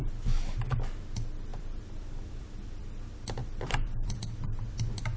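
Scattered clicks of a computer keyboard and mouse as keys and buttons are pressed, irregular and denser in the second half, over a faint low hum.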